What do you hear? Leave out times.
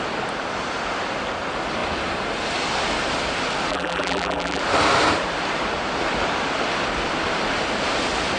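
Waves surging into the ice cave of a blown-out ice volcano over a steady surf wash, each surge giving a short breathing whoosh.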